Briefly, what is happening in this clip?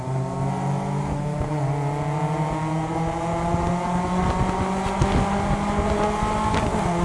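Mazda MX-5 Cup race car's 2.0-litre four-cylinder engine heard from inside the cockpit at race pace on a wet track. The engine pulls hard with its pitch climbing steadily and holds near the top.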